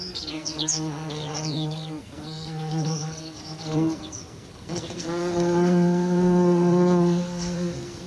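A fly buzzing in a wavering drone that swells and fades as it moves about, loudest about two-thirds of the way through. Birds chirp in short high notes during the first half.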